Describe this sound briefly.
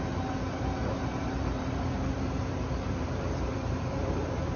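Steady low hum of running industrial machinery, with a few faint steady tones over it and no sudden sounds.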